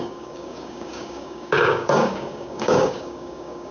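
Hard plastic knocking on a wooden tabletop as a drone's remote controller is set down and handled: a faint click, then three sharp knocks within about a second.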